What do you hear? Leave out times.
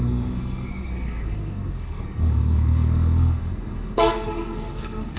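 Engine hum of passing motor vehicles, swelling and fading in several long passes.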